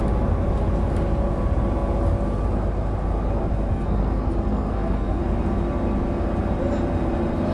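City bus in motion, heard from inside the passenger cabin: a loud, steady low rumble of drive and road noise with a faint steady whine above it.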